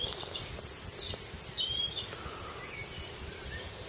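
A songbird chirping: a quick run of high chirps falling in pitch about a second in, then a few fainter calls, over steady outdoor background noise.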